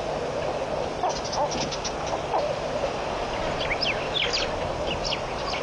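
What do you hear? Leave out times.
Birds chirping in short, high calls scattered throughout, over a steady rushing background noise.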